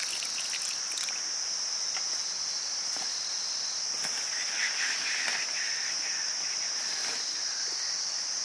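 A chorus of insects holding one steady, high-pitched drone.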